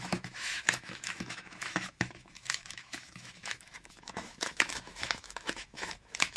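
Cardboard shipping box being pulled open by hand: its flaps and slit packing tape crinkle and tear in irregular crackles, with one sharp snap just after the start.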